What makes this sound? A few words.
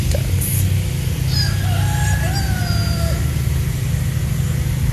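rooster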